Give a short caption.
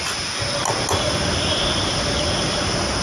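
A steady, high-pitched chorus of insects.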